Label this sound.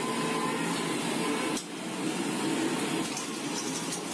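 motor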